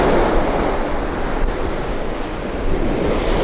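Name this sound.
waves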